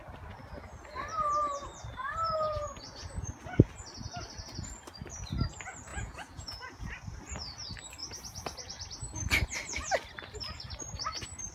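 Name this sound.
dog whine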